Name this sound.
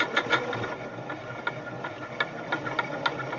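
sewing machine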